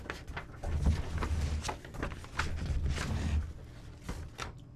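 Hands rummaging in an opened cardboard box and handling its contents: rustling and scraping with scattered clicks and dull low bumps close to the microphone, dying away near the end.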